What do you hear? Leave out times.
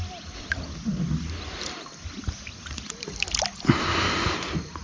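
Lake water splashing and sloshing as a pacu is grabbed by hand and hauled out of the water.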